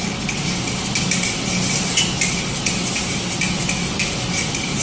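Pen tapping and scratching on an interactive whiteboard while handwriting, heard as a string of small irregular clicks over a steady low hum.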